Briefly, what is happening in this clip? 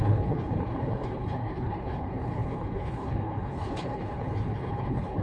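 Diesel locomotive heard from inside its cab while under way: a steady engine drone with two constant high whines, and scattered clicks of the wheels over the track.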